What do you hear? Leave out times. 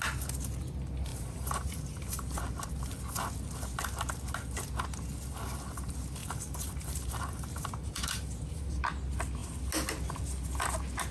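Light metallic clicks and taps, scattered irregularly, as small hand tools work at bolts on a motorcycle engine case. A low steady hum runs beneath and slowly fades.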